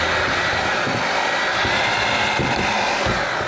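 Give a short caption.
Signora electric hand mixer running with spiral dough hooks kneading stiff bread dough in a wooden bowl.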